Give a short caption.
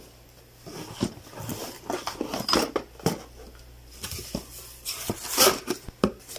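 A cardboard box being opened and a boxed set of stainless-steel spoons and forks in plastic wrap being handled: scattered light knocks and taps with brief crinkling of the packaging.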